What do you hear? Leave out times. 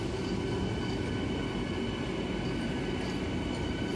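Vande Bharat Express electric trainset rolling past as it draws into the platform.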